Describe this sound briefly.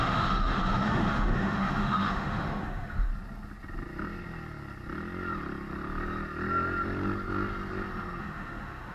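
Honda CRF dirt bike's four-stroke single-cylinder engine running and revving up and down while being ridden.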